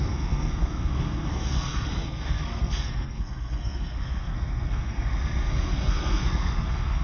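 Diesel engines of heavy trucks idling in a stopped queue, a steady low rumble.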